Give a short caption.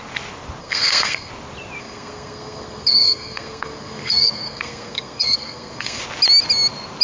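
A bird calling over and over.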